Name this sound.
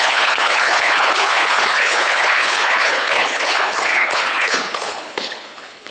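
applause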